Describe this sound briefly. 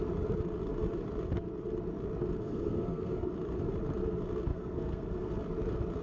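Steady wind rush and tyre noise on a camera riding on a track bicycle at race speed: a deep, continuous rushing that holds level throughout.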